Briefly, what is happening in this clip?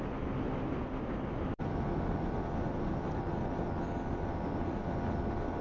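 Yamaha MT-15's single-cylinder 155 cc engine running at a steady highway cruise, its note held level over a loud rush of wind and road noise.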